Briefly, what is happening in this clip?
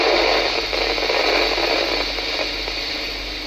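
Yaesu amateur radio transceiver on 143.625 MHz FM giving out hiss and static between transmissions, the ISS downlink signal weak and fading.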